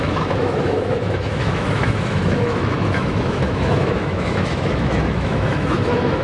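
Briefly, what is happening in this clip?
Freight train of tank cars rolling past close by: a steady rumble of steel wheels on rail, with rapid clickety-clack as the wheels pass over rail joints.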